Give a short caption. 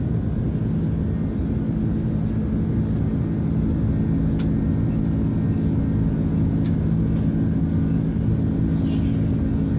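Airbus A330 jet engines running at low taxi power, heard from inside the passenger cabin as a steady low hum with a few held tones.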